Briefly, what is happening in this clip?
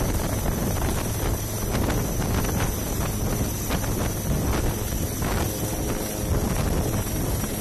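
HAL Dhruv military helicopter landing close by: a steady high turbine whine over a low rotor beat, with gusts of rotor downwash buffeting the microphone.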